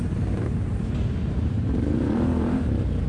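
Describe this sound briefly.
ATV engine running steadily.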